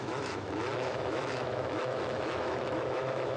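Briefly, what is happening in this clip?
Two drag cars' engines running and revving on the starting line, the revs climbing in rising sweeps.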